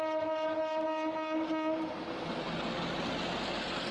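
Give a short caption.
An EMD G12 diesel-electric locomotive running light, with its two-stroke diesel engine growing louder as it approaches.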